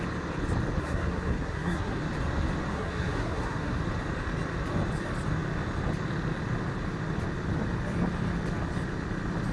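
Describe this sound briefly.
Motorcycle engine running at riding speed with steady wind rush on the microphone.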